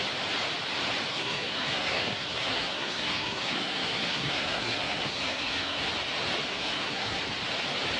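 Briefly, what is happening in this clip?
Waterfall pouring down a rock face and splashing onto the rock slab below, a loud, steady, hissing rush.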